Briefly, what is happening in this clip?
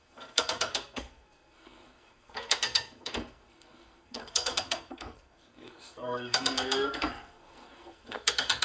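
Ridgid ratcheting hand pipe threader cutting a tapered thread on steel pipe.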